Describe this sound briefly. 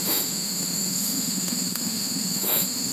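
Steady, shrill chorus of crickets holding two continuous high tones over a low, steady hum, with a few faint clicks scattered through.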